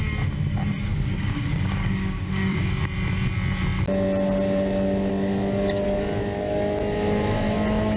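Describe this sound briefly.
Spec Miata race car's four-cylinder engine heard from on board at high revs under full throttle.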